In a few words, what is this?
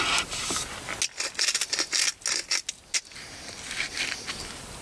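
spice grinder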